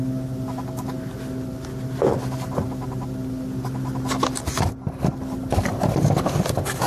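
Handling noises from a small diecast model truck and the camera being moved around it: a sharp click about two seconds in, another near five seconds, then a close cluster of small knocks and rubbing, over a steady low hum.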